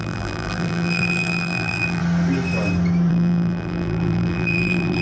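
Hand-cranked bunker ventilation fan being turned, its blower whirring with a steady low hum and a high squealing whine that comes and goes. It is the manual fresh-air supply for when the generator fails, and it is still in good working order.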